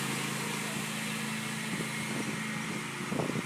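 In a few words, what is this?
lawn mower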